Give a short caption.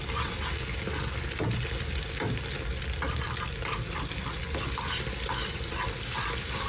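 Beaten eggs sizzling in a metal frying pan while being scrambled with a spatula, which scrapes and taps against the pan.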